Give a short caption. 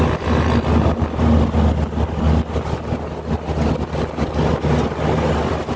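Engine hum and road noise of a vehicle driving along a city road, with passing traffic, heard from the moving vehicle.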